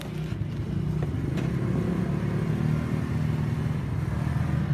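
A motor engine running steadily with a low hum, growing louder in the first second and then holding.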